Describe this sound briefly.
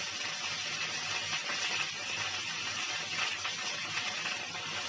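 Hot sesame oil sizzling steadily in a pan of half-fried onions, with freshly added drumstick (moringa) leaves on top.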